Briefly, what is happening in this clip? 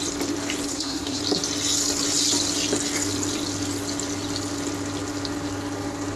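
Potato chunks sizzling as they fry in hot mustard oil in a non-stick pan, stirred with a wooden spatula that taps and scrapes the pan a few times.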